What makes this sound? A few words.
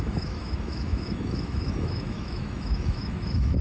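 insect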